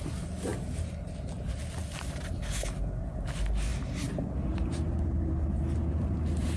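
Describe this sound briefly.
A steady low rumble, with scattered light clicks and soft scrapes from a Chinese painting brush. The brush is tapped in ceramic paint and ink dishes and stroked across handmade Xuan paper.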